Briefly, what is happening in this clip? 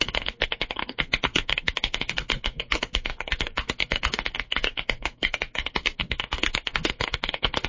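Steady fast typing on a foam-modded 65% mechanical keyboard (Momoka Zoo65, FR4 plate, PBT keycaps) fitted with 'Silver Bullet' frankenswitches. These are linear switches built from WS Morandi housings and springs with Kailh Turbo Silver stems, and give a deep keystroke sound.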